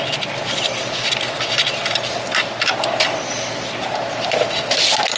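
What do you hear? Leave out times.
Scattered sharp clicks and rattles of plastic electrical connectors and wiring harness being handled and plugged onto a truck alternator, coming in small clusters, with birds chirping faintly in the background.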